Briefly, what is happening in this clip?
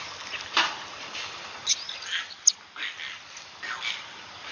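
Baby macaque calling: a quick run of short, rising, squeaky coos.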